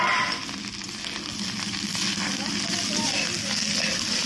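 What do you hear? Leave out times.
Chopped goat meat and bay leaves sizzling as they fry in a large aluminium wok, stirred with a metal spatula that scrapes and clicks against the pan.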